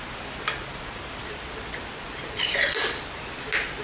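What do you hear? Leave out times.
A wire whisk beating flour, milk and egg in a stainless steel bowl.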